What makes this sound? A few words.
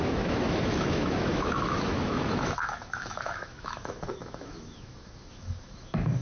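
pouring liquid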